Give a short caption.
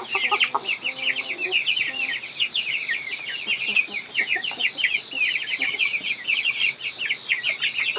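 Silkie chickens clucking over a constant rapid run of short high chirps.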